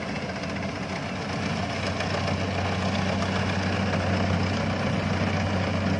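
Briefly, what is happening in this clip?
Kubota DC70 rice combine harvester's diesel engine running steadily while the machine cuts and threshes standing rice: a loud, even low hum under a haze of machinery noise.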